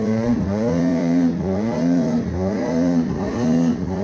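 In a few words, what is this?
snowmobile engine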